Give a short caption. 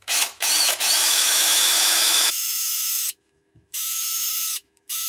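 Makita LXT cordless drill boring 2 mm pilot holes into an MDF doorstop: four separate runs of the motor.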